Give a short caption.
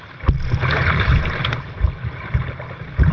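Whitewater rushing and splashing over a kayak's deck and the camera mounted on it. A heavy low rumble surges and eases throughout, under a steady hiss of spray.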